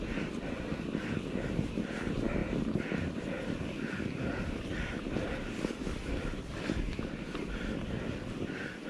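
Mountain bike being ridden through deep snow: a steady rumble of tyres and wind on the microphone, with a rhythmic higher sound repeating about twice a second.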